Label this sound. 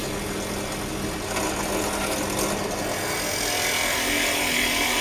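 drill press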